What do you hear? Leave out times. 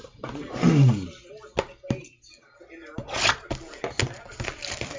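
Plastic shrink wrap being torn and crinkled off a Panini Prizm basketball hobby box as the box is opened.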